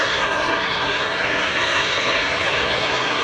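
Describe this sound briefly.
Baldwin 2-8-0 Consolidation steam locomotive #734 working hard with a freight train, its exhaust a heavy, steady rush with the train rolling behind.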